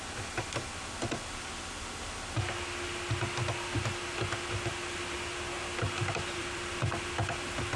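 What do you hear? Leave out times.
Typing on a computer keyboard: irregular runs of key clicks with short pauses between them.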